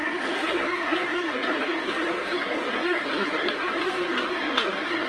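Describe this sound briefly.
Broth boiling hard in a wok around a whole fish: a steady bubbling hiss with many small irregular pops, over a steady low hum.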